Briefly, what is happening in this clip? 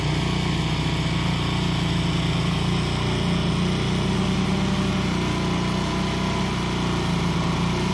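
Small gasoline engine of a Vermeer walk-behind chain trencher running steadily while the machine is driven.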